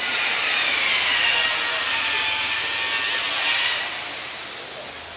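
Loud mechanical whirring with a hiss, its pitch dipping and then rising again before easing off about three and a half seconds in.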